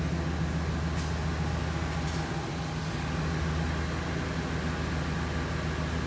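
A cargo van's engine idling steadily, a low even hum.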